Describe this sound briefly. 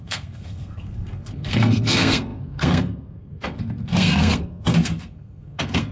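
Cordless DeWalt 20V impact driver backing out sheet-metal screws, running in about four short bursts with brief clicks between them.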